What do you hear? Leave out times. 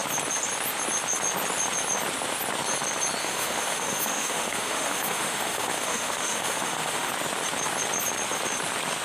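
Heavy rain falling steadily on a tarp shelter roof, a dense even rush of water with drips. A faint, rapid high-pitched chirping runs over it.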